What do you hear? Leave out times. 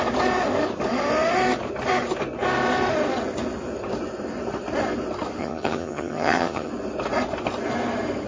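Cricut cutting machine running a cut on holographic vinyl: its motors whir as the blade carriage moves back and forth and the mat is fed in and out, with a whine that rises and falls as the head speeds up and slows.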